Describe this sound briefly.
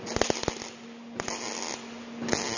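MIG welder tack-welding steel flat bar to a car bonnet panel: a run of about six short sputtering bursts.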